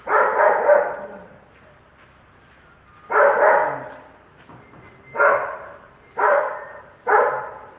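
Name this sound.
dog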